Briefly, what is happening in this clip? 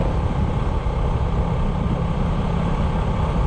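97cc motorbike engine running steadily while riding, a constant low drone with rushing noise over it, with no change in speed.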